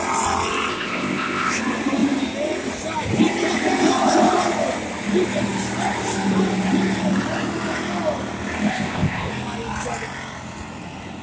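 Dirt-track hobby stock race cars' engines running at racing speed as the field circles the oval, loudest about three and a half to four and a half seconds in as cars pass.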